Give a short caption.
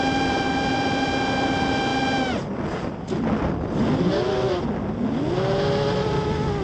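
Spedix Black Knight 210 race quadcopter's motors and propellers whining at a steady high pitch, heard from the camera on the quad itself.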